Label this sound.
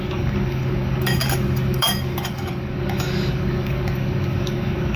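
spoon and bowl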